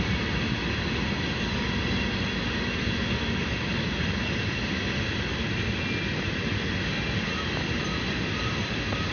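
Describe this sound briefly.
Freight train of tank cars rolling past with a steady rumble of wheels on rail.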